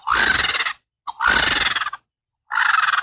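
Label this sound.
animal call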